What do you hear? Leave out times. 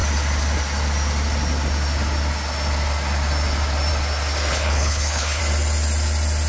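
Swapped-in Cummins diesel engine of a Chevy squarebody pickup running at road speed, heard from inside the cab as a loud, steady low drone mixed with road and wind noise.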